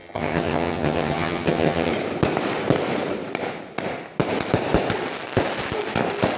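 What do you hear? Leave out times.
Aerial fireworks firing in a rapid barrage from the street: a dense string of launch bangs and shell bursts with crackling stars.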